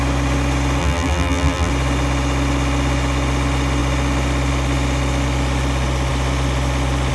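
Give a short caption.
Thermo King SL200e refrigeration unit on a reefer trailer, its diesel engine running steadily at idle.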